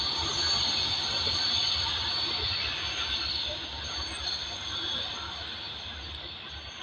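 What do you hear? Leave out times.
Diesel-hauled passenger train running away along a curve, its wheels squealing on the rails with a steady high ring over a low rumble. The whole sound fades gradually as the train recedes.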